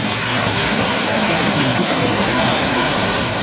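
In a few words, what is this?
surf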